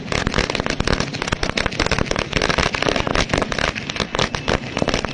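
Firecrackers going off on the ground in a rapid, unbroken run of sharp bangs and crackles.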